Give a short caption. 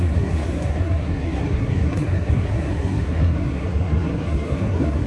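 An R160A New York City subway car running at speed, heard from inside the car.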